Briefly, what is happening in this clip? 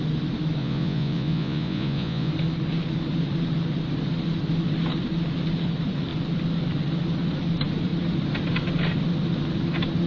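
Car engine running at speed, its hum rising slowly in pitch and loudness as the car keeps accelerating.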